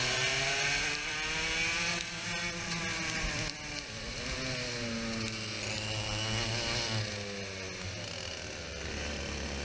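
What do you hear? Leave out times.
TKM BT82 100cc two-stroke kart engine at racing speed, heard onboard. The revs climb on the straights.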